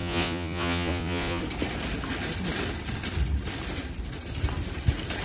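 Wire shopping cart rattling and clattering as it is pushed over paving stones, an irregular steady clatter with a few low knocks.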